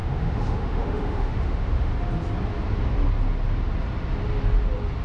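Steady low rumble of a light rail car running, heard from inside the passenger cabin, with faint wavering tones rising and falling over it.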